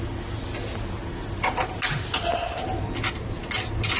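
Handling and fitting a round metal cable connector onto the ultrasonic generator's socket: a string of small irregular clicks and taps, starting about one and a half seconds in and bunching near the end, over a steady low hum.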